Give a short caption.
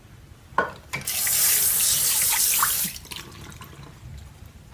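A sharp knock.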